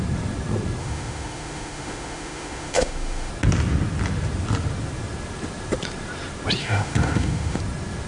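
A basketball bouncing on a hardwood gym floor in a large, quiet arena: four separate sharp bounces with a short echo, the two loudest coming a little after three seconds and two more later on.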